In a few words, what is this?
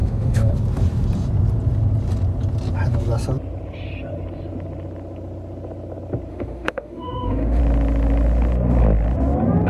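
car interior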